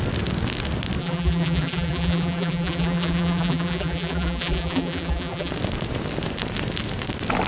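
Fire burning on a model toy car: flames crackling with scattered sharp pops over a low steady rush. The loudest pop comes about seven seconds in.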